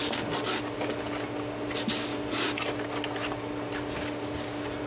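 Hands arranging parts and wiring in a foam-lined cardboard box: irregular rubbing, rustling and scraping handling sounds over a steady background hum.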